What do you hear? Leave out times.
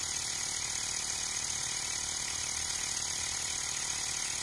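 Xiaomi Mi portable electric air compressor running steadily as it pumps up a car tyre, its small motor and pump holding an even pitch and level with a high whine on top. The tyre pressure is climbing toward a 33 psi target.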